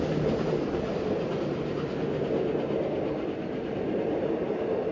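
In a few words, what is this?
steam train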